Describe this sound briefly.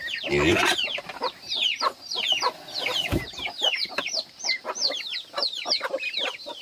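Chickens, many chicks peeping without pause.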